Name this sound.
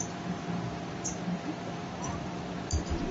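keyboard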